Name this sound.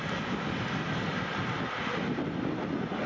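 freight train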